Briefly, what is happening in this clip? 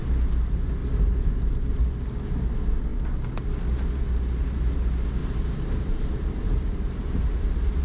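Car driving slowly on a rain-wet street, heard from inside the cabin: a steady low road-and-engine rumble with a faint hum, under an even hiss of tyres on wet pavement and rain.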